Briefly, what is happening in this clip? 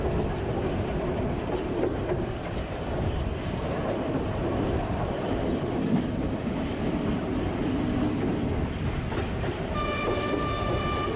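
Sri Lanka Railways Class W3 train running along the track, a steady loud rumble of wheels on rail heard from inside the carriage.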